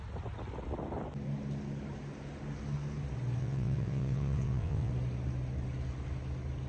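Motorboat engine running steadily, a low hum whose pitch drops a little about three seconds in. Wind rumbles on the microphone in the first second.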